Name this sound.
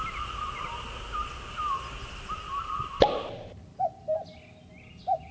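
cuckoo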